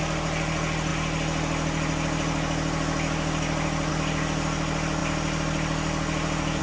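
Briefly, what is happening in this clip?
Tractor engine running steadily near idle, its note shifting slightly a few times.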